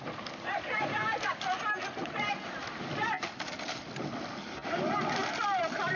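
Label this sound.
voices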